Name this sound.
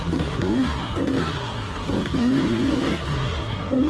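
dirt bike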